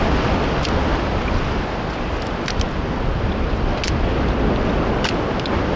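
Wind rumbling on the microphone over the steady wash of sea water against a breakwater, with a handful of short, sharp clicks scattered through it.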